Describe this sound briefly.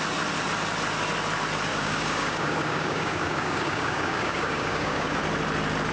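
LMM Duramax 6.6-litre diesel V8 of a Chevrolet Silverado idling steadily.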